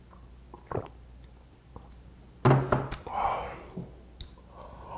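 Mouth sounds of someone drinking and eating: a faint swallow or click about a second in, then a short clatter with a brief low grunt and a breathy exhale about halfway through, followed by soft wet mouth sounds.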